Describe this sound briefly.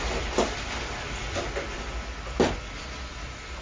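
A few light knocks and taps from handling the TV panel and its frame.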